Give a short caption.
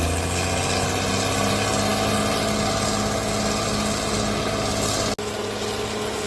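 Caterpillar D6R crawler bulldozer's diesel engine running steadily as the dozer works, a low even drone.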